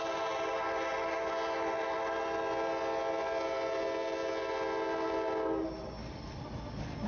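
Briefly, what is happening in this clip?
Diesel freight locomotive air horn sounding for a grade crossing.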